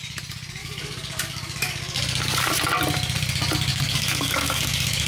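A small engine hums steadily in the background. From about two seconds in, a louder rustling clatter comes in: raw chicken pieces slide off aluminium plates into a wicker basket, with light clinks of metal.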